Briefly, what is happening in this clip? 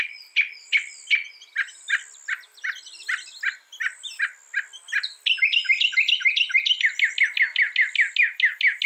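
Northern mockingbird singing: it repeats one note many times in quick succession.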